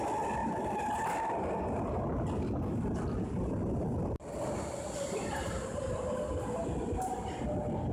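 Midosuji Line subway train running along an underground station platform, a loud steady rumble of wheels on rails. After an abrupt break about halfway through, a Kita-Osaka Kyuko train is heard pulling into the platform, with the same rail rumble and a faint steady motor whine.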